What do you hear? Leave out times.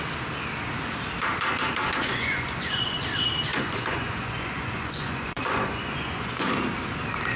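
Light clicks and taps in a few quick clusters as a plastic fly vial and its tubing are handled. Birds chirp in the background.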